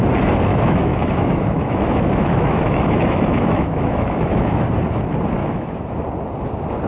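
Small outboard motor of an open fishing boat running out on the water at a distance, mixed with wind on the microphone; the sound slowly fades over the second half.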